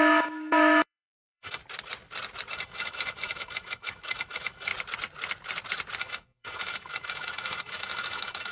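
An alarm beeping in short pulses, about two a second, stopping about a second in. After a short gap, a typewriter's keys clack rapidly and unevenly, with a brief pause about six seconds in.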